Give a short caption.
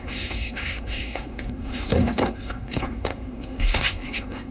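Small glass bottle rubbed back and forth over clear stamps laid on paper: a soft, repeated scratchy scuffing.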